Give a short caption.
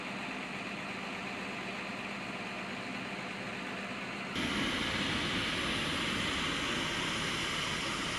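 Loud, steady engine noise on a military flight line, from turboprop aircraft and vehicles running.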